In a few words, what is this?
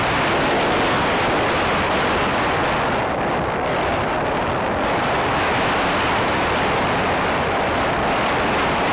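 aircraft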